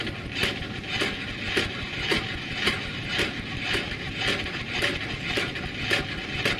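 A person's palm clapping against a Baxter robot's rigid hand in an even, steady rhythm, a little under two claps a second, over a faint steady hum.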